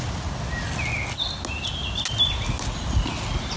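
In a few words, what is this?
birds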